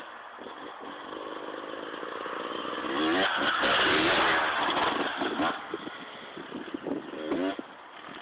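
Motocross dirt bike engine revving, growing louder over a few seconds to a loud peak about three and a half to four and a half seconds in, then fading, with a couple of shorter revs near the end.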